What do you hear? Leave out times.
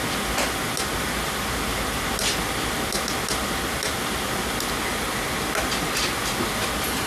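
Small pushbuttons on an Adafruit Monochron clock kit being pressed to step through its menus, each press a sharp click.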